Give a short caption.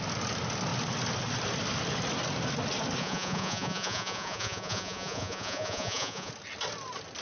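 Small roller coaster train running along its track.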